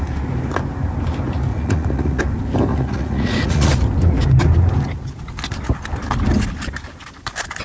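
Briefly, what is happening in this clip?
Scattered light clicks, taps and scratches from hands handling a laser-cut wooden Ferris wheel model and setting it on a desk.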